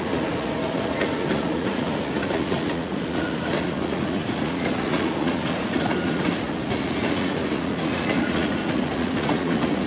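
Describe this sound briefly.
Empty covered grain hopper cars of a freight train rolling over a grade crossing: a steady rumble and clickety-clack of steel wheels over the rail joints.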